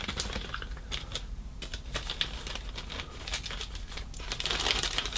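Plastic model-kit sprues clicking and rattling against each other as they are handled, with some crinkling of plastic bags and packing sheet, in irregular taps that get busier near the end.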